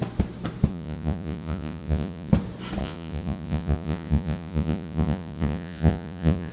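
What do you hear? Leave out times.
Two basset hound puppies' wagging tails beating against a padded dog bed.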